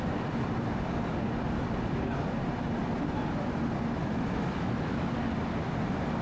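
Duronto Express train running at speed: a steady, loud rumble of wheels on the track with a low hum running through it.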